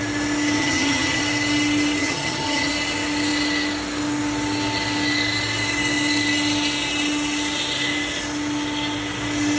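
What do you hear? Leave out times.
CNC router running a cut in wood.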